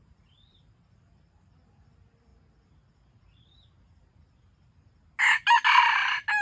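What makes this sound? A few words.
rooster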